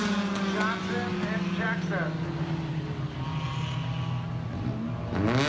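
Stock-bodied short-track race car engines running close by the catch fence, the main engine note falling steadily in pitch as the car goes past and eases off. Near the end a second engine sweeps up and back down in pitch as another car passes.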